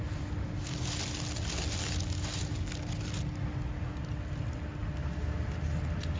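Rustling and crinkling of plastic seedling trays and a plastic bag being handled, strongest about a half to three and a half seconds in and again briefly near the end, over a low steady outdoor rumble.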